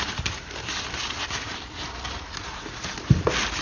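Fabric of a nylon drawstring bag rustling and its cord rubbing as hands loosen the drawstring, with faint crinkles throughout and a soft thump near the end.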